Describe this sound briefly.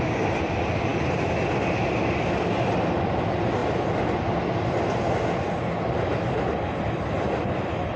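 JR Yamanote line electric commuter train running past on the adjacent track: a steady rumble of wheels on rail.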